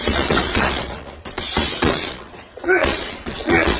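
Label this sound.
punching bag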